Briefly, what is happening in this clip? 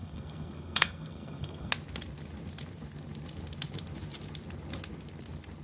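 A lemon being squeezed by hand into the sauce: faint squishing and juice pattering, with a few light clicks, two of them sharper.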